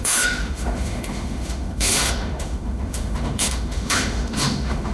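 Hands working a rubber air hose and its fittings: a sharp clack about a quarter second in, a short rustle around two seconds, then a few light clicks.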